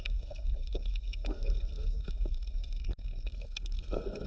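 Water sloshing and lapping, with irregular small splashes and drips over a steady low rumble.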